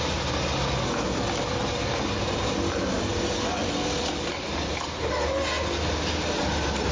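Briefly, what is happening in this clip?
Hollow-chisel mortising machine running, its electric motor giving a steady hum while the square chisel and auger bit are plunged into a wooden beam. Each plunge brings crunching and scraping as the bit chews out wood chips.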